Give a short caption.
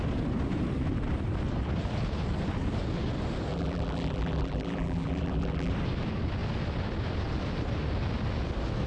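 Wind rushing over the microphone, with a Honda dirt bike's engine running underneath as it is ridden at a steady pace along a dirt road.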